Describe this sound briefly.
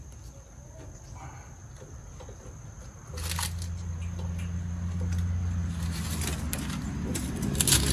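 Small clicks and rustles of hands working the old oil filter loose on a mower engine.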